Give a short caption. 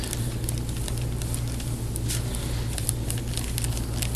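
Crunching and crackling from the upper-back muscles as a forearm presses and drags through them in deep-tissue massage: many small, irregular cracks over a steady low hum. It is the kind of 'snap, crackle, pop' crunch taken as a sign of tight, knotted tissue letting go.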